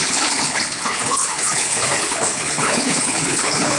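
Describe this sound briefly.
Steady splashing of water, a continuous hiss dotted with many small crackles and drips.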